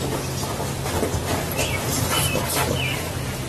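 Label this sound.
puppy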